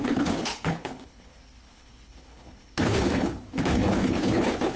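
Plastic toy buckets being tipped and tossed about, with loud clattering of plastic bins and toys hitting each other and the floor: a clatter just after the start and again about a second in, then a longer noisy spill of clattering from about three seconds in.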